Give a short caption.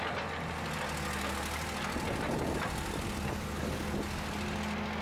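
Diesel engine of a 1997 John Deere 892E LC hydraulic crawler excavator running steadily as the machine works, its note shifting a couple of times as the hydraulics take load.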